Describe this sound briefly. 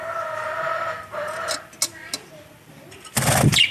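Budgerigars chirping and warbling.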